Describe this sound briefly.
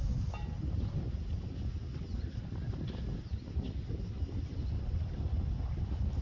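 Wind buffeting the microphone outdoors: a continuous low rumble that rises and falls.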